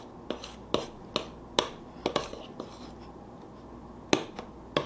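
A utensil clicking and scraping against a glass mixing bowl while stirring thick cake batter to blend in food colouring: sharp clicks about two a second, a short lull in the middle, then a louder knock a little past four seconds.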